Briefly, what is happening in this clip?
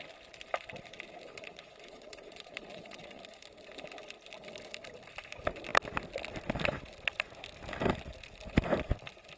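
Water sloshing and gurgling picked up by an underwater camera.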